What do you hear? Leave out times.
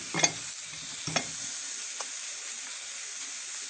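Seasoned sirloin beef patty sizzling on a hot comal, a steady frying hiss.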